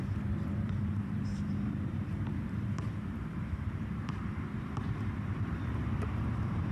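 A basketball's sharp knocks as it bounces and is played: a few single hits spaced a second or more apart, the loudest about two and a half seconds in, over a steady low rumble.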